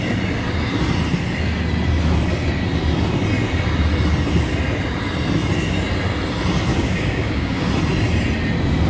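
Florida East Coast Railway double-stack intermodal freight cars rolling past at a grade crossing: the steady low rumble of steel wheels on the rails.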